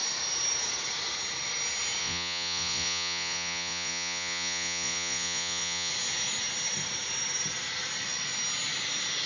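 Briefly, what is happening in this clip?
Steady jet-like rush with a thin high whine: the running sound of a Union Pacific 'Verandah' gas-turbine locomotive, reproduced for the model train.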